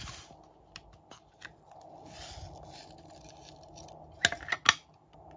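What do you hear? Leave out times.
Thin plastic slime containers being squeezed and pressed to push the slime out: an irregular run of crackly plastic clicks and pops, with several louder crackles.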